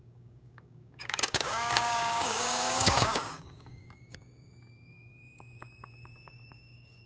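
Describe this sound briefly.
Polaroid instant camera ejecting a print.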